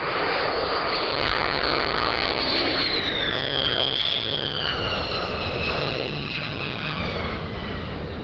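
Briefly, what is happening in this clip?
Jet noise from F-15E Strike Eagles landing: the rumble of twin turbofans with a high turbine whine.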